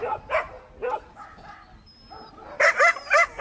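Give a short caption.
Small dog barking repeatedly in quick, high yips as it runs.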